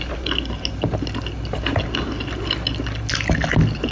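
Close-up chewing of soft food, with small wet mouth clicks. Near the end a metal fork clicks against the plastic food container.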